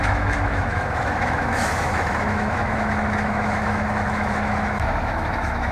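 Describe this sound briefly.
KrAZ logging truck's diesel engine labouring as the truck crawls through deep mud ruts, the engine note stepping up and down a few times.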